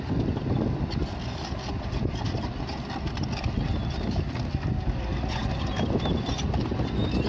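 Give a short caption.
Heavy earthmoving machinery running at work, with a dense, steady engine noise and rock clattering and scraping.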